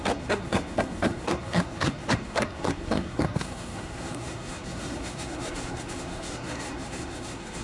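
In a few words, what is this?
fabric scratching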